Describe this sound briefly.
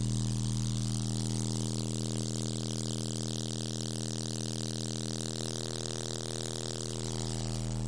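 Car audio subwoofers (Timpano TPT-3500 12-inch) playing a steady, loud 40 Hz sine test tone at full amplifier power, with a buzzing rattle over the top.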